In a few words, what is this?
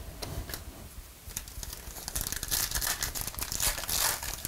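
trading cards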